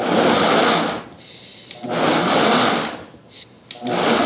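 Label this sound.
blender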